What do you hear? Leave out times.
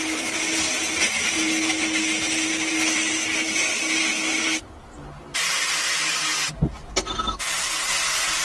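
Sandblasting gun in a blast cabinet spraying abrasive grit onto rusted cast metal: a steady hiss of compressed air and grit.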